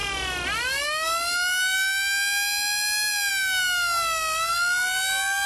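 Mechanical siren wailing, its pitch sweeping up sharply twice at the start and then slowly rising, falling around four seconds in, and rising again.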